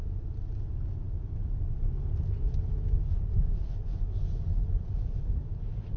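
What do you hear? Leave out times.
Steady low rumble of a car heard from inside its cabin, with a few faint short swishes and clicks over it.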